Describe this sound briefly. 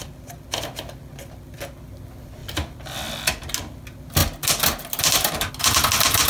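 1973 Smith-Corona Sterling manual portable typewriter: a few scattered clicks as paper is fed in.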